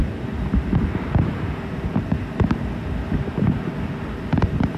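Fireworks shells bursting in a continuous show, a string of sharp, irregular bangs and cracks, several a second at times, over a steady low rumble.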